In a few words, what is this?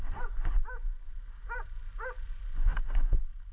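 dog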